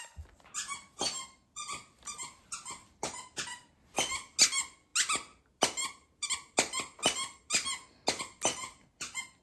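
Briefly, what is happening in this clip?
A squeaky dog toy squeaked over and over as a dog chews it.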